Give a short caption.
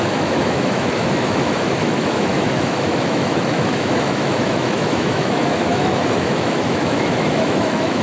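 River rapids, white water rushing steadily over large boulders.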